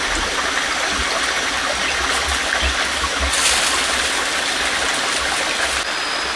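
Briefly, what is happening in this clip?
Steady rushing of a shallow rocky stream.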